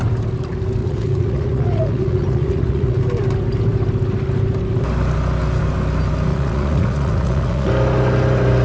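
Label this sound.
outboard motor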